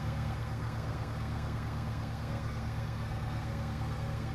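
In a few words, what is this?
hum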